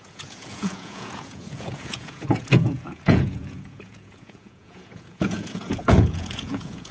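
A few dull thumps and knocks inside a car. The loudest come about three seconds in and again about six seconds in, with rustling between them.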